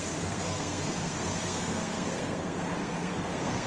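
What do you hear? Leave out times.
Freight-type cars of the CPKC Holiday Train rolling past on the rails: a steady rumble of wheels on track.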